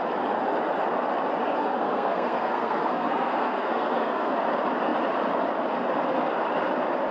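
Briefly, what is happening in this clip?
A miniature railway train running along its track, heard from atop the locomotive.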